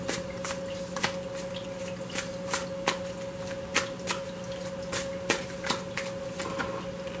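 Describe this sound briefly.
A tarot card deck being shuffled by hand: a run of soft, irregular card clicks and flicks, over a faint steady hum.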